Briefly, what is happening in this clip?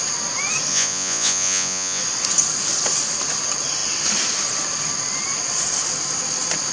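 Steady high-pitched insect chorus holding two constant tones.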